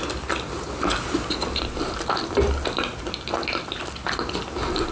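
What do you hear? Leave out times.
Close-miked biting and chewing of crisp fried pastel pastry filled with Nutella, heard as irregular sharp crunches and crackles with chewing between them.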